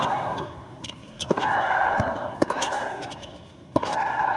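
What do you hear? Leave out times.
Tennis match sound on a hard court: a tennis ball bouncing and struck by rackets, heard as short sharp knocks, with voices between them.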